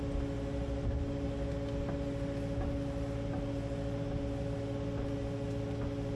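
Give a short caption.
Kubota 080 excavator's diesel engine running steadily, with a few knocks.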